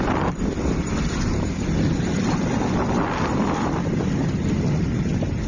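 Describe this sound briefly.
Steady wind rushing over the microphone of a moving motorcycle, with the bike's riding noise underneath.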